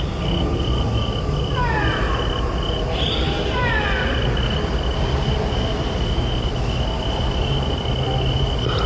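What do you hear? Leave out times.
Outdoor woodland ambience.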